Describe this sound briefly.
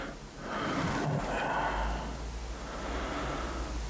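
Soft breathing and rustling close to the microphone while a handheld camera is moved, with a low rumble of handling noise.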